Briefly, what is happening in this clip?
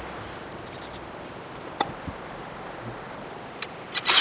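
Scattered sharp clicks and knocks from a grease gun coupled to a dry, seized bus-door hinge that is under full grease pressure.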